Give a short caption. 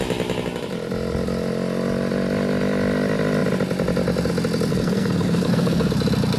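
Romet Ogar 200 moped's Czech-built 50 cc two-stroke engine running under way as it is ridden.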